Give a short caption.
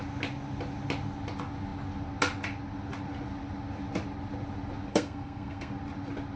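Small electric motors of RC construction models running, with scattered light clicks and knocks.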